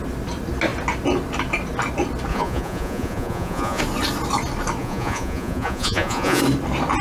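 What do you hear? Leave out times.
Eating sounds: chopsticks clicking and tapping against a metal pan of spicy braised chicken, with chewing, in many short scattered clicks and a few sharper knocks.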